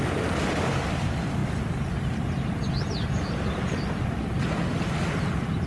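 Waterfront ambience: a steady low rumble across the water, with a few faint high chirps now and then and a faint click about three-quarters of the way through.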